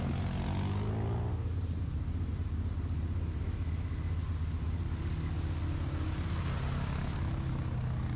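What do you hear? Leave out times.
ATV engine running through a river crossing.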